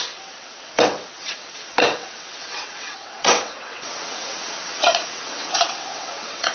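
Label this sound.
cleaver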